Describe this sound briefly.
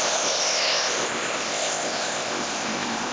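Modified pulling tractor's engines running flat out under full load as it drags the weight sled. The sound is loud and steady, with a high whine that wavers up and down in pitch.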